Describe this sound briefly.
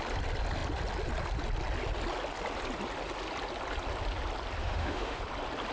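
Steady rush and burble of a fast, shallow river running over rocks close to the microphone, with a low rumble on the microphone underneath.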